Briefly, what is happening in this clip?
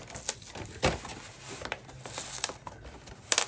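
A cardboard trading-card collection box being opened by hand: irregular rustling, tearing and scraping of the paperboard and packaging, broken by scattered sharp snaps.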